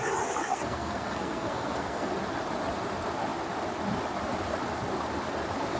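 Shallow stream water rushing steadily over low rock ledges in a small cascade.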